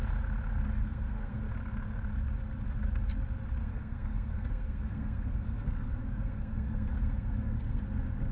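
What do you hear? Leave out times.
Cessna 182's piston engine and propeller running at taxi power, heard from inside the cabin.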